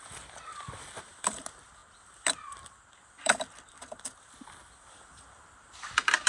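Charcoal briquettes knocking and clattering as they are set into a small metal bucket stove: single sharp knocks about a second apart, then a quick run of several knocks near the end as a metal rod is worked among the coals.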